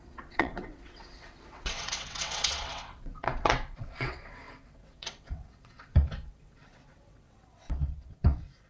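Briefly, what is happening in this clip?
Small wooden and metal workshop parts being handled and set down on a workbench: scattered knocks and thunks.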